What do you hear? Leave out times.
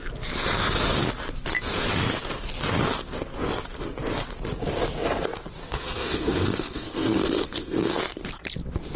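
Close-miked ice being bitten and chewed: a dense run of crisp cracks and gritty crunches, one bite after another.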